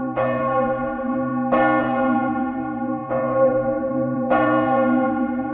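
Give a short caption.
The great bell (Grand'Cloche) of a French parish church swinging in full peal, heard close up in the belfry.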